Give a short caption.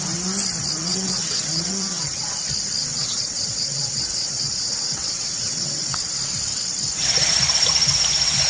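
Insects trilling steadily in a faint, high-pitched chorus.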